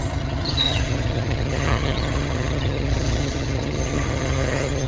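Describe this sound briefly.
Outdoor ambience of a steady low rumble.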